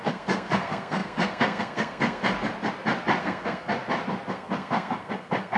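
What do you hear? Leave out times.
Steam locomotive hauling a passenger train under steam, its exhaust beating in a fast, even rhythm.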